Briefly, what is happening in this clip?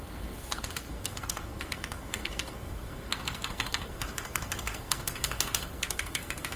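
Custom Monokei x TGR Tomo mechanical keyboard with lubed Cherry MX Black Clear Top linear switches on an aluminium plate, being typed on steadily in runs of keystrokes with short pauses.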